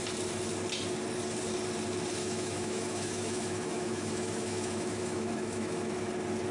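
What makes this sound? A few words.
stir-frying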